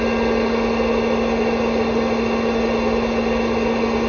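A heat gun and a 1000 W inverter running steadily under heavy load, drawing about 111 amps from a 12 V lithium battery: an even whirring hum with one constant tone and no change.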